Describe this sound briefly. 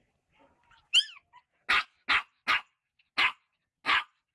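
A puppy barking.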